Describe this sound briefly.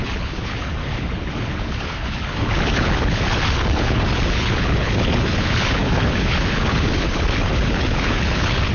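Heavy wind buffeting the microphone over the rush of water along a Montgomery 17 sailboat's hull as it sails at speed, loud and nearly constant.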